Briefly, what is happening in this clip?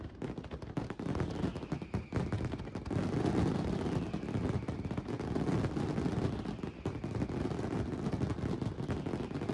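Fireworks display in a dense, rapid barrage of shell bursts, bangs and crackle.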